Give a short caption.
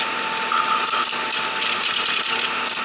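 Basting brush dabbing and spreading thick glaze over fish fillets on a foil-lined sheet pan: faint, irregular light clicks and sticky ticks.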